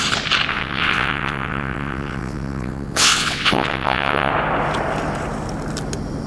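Two rifle shots about three seconds apart, each a sharp crack followed by a rolling echo that dies away over a second or more.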